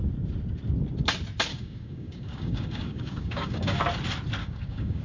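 Wind buffeting the microphone throughout. A little over a second in, two sharp shots about a third of a second apart ring out from a pneumatic framing nailer driving nails into the wall framing, followed by a few fainter knocks.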